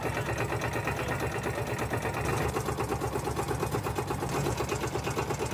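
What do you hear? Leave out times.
Mechanical die press punching ice cream sticks from wooden veneer sheets, running steadily with a fast, even clatter of strokes.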